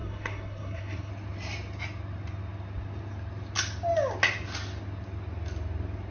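Young macaques handling and eating halved dragon fruit: soft clicks and rustles of fruit and plates, over a steady low hum. About four seconds in comes a sharp click, then a short squeak falling in pitch, then another click.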